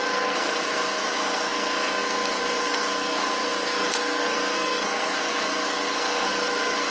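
Small handheld butane torch burning with a steady hiss and hum while it heats a lawn mower's thermo wax choke assembly. A single sharp click about halfway through.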